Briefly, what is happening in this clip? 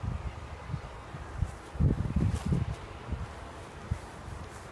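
Wind buffeting the microphone outdoors.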